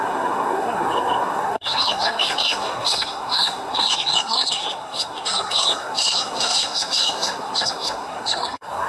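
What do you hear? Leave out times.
Small wetland birds calling.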